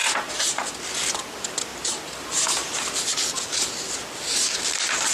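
Paper pages of a picture book being turned and handled: short crisp rustles and soft clicks, with a busier rustle near the end.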